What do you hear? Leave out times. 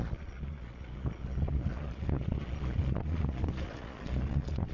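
Mountain bike on a dirt singletrack.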